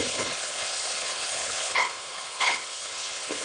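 Tinda chunks frying and sizzling in hot spiced masala in a pressure cooker, stirred with a wooden spatula. The spatula knocks sharply against the pot twice about two seconds in.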